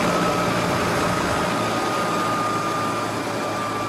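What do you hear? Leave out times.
Helicopter turbine engine and rotor running on the ground: a steady low hum with a high whine that slowly falls in pitch.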